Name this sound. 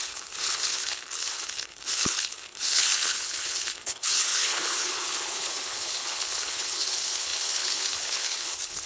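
frying steak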